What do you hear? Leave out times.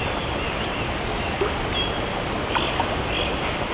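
Low, steady background of a small creek's flowing water.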